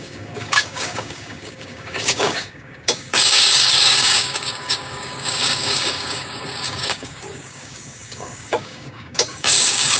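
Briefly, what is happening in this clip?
Electric arc welding of a steel chain link onto an axe head.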